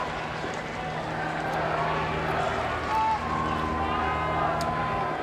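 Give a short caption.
Ballpark crowd noise with long held tones running through it.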